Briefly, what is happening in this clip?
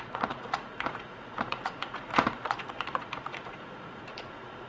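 Typing on a computer keyboard: irregular runs of key clicks.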